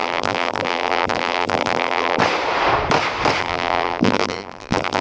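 9mm Glock 17 Gen 5 pistol firing rapid shots, mostly in quick pairs, with a brief pause about four seconds in.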